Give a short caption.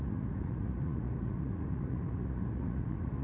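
Steady cabin noise inside a Boeing 737 MAX 8 in flight: a deep, even rumble of airflow and the CFM LEAP-1B engines, with a faint high whine on top.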